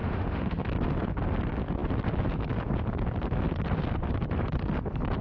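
Steady wind rumble on the microphone of a camera riding along on a bicycle ride.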